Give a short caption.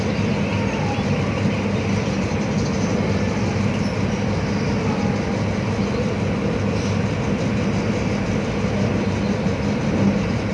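Battered banana slices frying in hot oil in a wok: a steady sizzle, with a faint low hum underneath.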